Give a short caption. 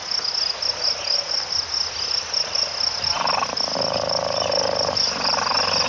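Steady, high, rapidly pulsing trill of a savanna insect chorus.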